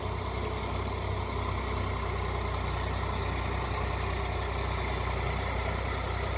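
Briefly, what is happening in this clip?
Sonalika DI 47 RX tractor's diesel engine running steadily as the tractor drives through wet paddy-field mud with a rotavator hitched behind.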